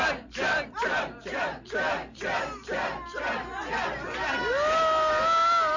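Audience chanting in rhythm, loud shouts about two and a half a second, as wine is poured into a volunteer's mouth. About four and a half seconds in the chant gives way to one long drawn-out shout.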